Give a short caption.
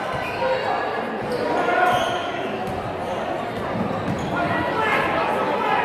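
Basketball dribbled on a hardwood gym floor during live play, under the steady chatter and shouting of a large crowd of spectators. The crowd's voices rise and fall, and everything echoes in the big hall.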